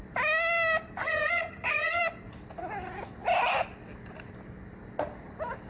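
Chinchilla screaming, or crying: three loud, high-pitched cries with a wavering pitch in quick succession, followed about three and a half seconds in by a harsher, noisier call. It is the cry of a chinchilla that is either in a lot of pain or absolutely terrified.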